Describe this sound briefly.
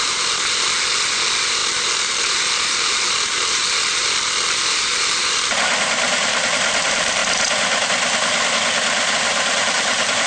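Metal lathe running, its cutting tool turning a spinning PVC wheel blank, a steady mechanical whir with a high hiss.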